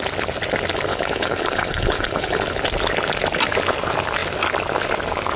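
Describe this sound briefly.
A pot of braised pig head with tomatoes bubbling in its sauce while a metal ladle stirs and scrapes through it.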